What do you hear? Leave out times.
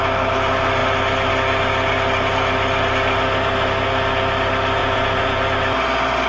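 Vertical milling machine's spindle running steadily while a twist drill bores a tap-drill hole for a 5/8-11 thread through two clamped cast-iron bearing-block castings.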